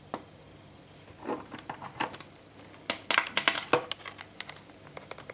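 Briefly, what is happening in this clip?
Light clicks and taps of a copper coin and a zinc washer being picked up, flipped over and set back down on wet newspaper. There is a single click early.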